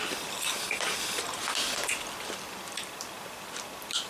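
Chewing crunchy jalapeno cheese curls: irregular soft crunches and small mouth clicks, with two sharper clicks close together near the end.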